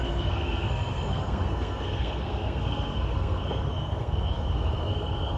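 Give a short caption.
Electric motors and propellers of a remote-control B-25 Mitchell model flying past overhead.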